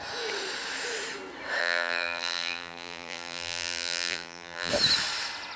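Outdoor ambience: three spells of rustling, hissing noise, each about a second long, with a few short bird chirps between them.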